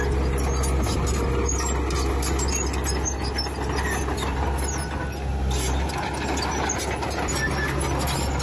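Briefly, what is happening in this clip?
Crawler bulldozer's diesel engine working under load.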